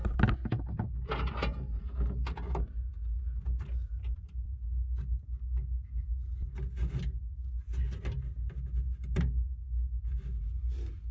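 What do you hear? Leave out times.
Plastic SATA power connectors and cables being handled and plugged onto a solid-state drive in a computer case's drive tray: scattered clicks and knocks against the case, over a steady low hum.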